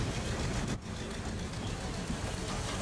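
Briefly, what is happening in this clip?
Passenger railway carriage rolling slowly along the track: a steady low rumble of wheels on rails.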